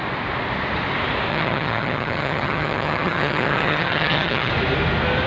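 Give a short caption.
Steady street traffic noise: car engines running and passing.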